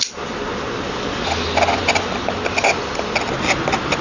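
A single sharp click about a quarter second in, then the tip of a folding knife scraping and picking in short, irregular scratches at the rough edges of a spray-painted stencil.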